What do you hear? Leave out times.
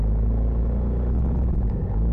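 Bajaj Pulsar 150's single-cylinder engine heard from the saddle while riding. Its revs climb and drop several times with throttle and gear changes, under a heavy low wind rumble on the microphone.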